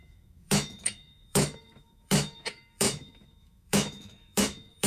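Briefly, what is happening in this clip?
A hammer strikes a steel socket set on a new wheel bearing in a Suzuki Bandit 650's front wheel hub, tapping the bearing into its seat.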